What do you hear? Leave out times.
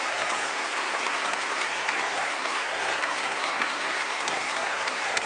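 A large concert-hall audience applauding, steady and sustained, with no break.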